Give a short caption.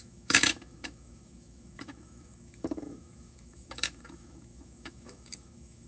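Small metal parts and screws clinking on a hard tabletop and plastic toy-train chassis pieces clicking as a motorized toy train is taken apart by hand with a small screwdriver. Scattered sharp clicks.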